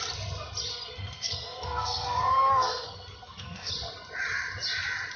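Birds chirping over and over in short, high, falling notes. About two seconds in, one louder, drawn-out call rises and falls in pitch.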